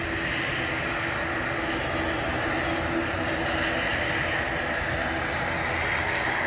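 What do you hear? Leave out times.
Turboprop airliner's engines droning as it leaves the airfield.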